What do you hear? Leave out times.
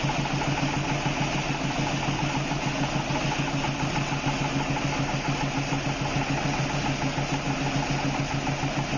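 Vintage Dutch diesel engine running steadily at idle, with an even, rapid firing beat that stays the same throughout.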